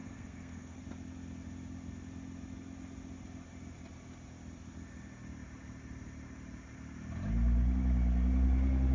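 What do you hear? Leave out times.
2013 Nissan GT-R's twin-turbo 3.8-litre V6, fitted with AAM Competition intakes and a non-resonated, cat-less midpipe, idling steadily.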